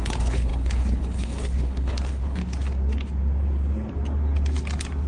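Clear plastic zip bag crinkling and rustling as it is opened and handled, in quick crackly clicks, over a steady low rumble.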